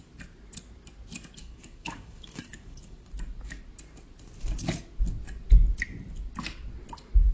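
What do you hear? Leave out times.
European goldfinch bathing in a shallow stainless-steel bowl of water: bouts of splashing.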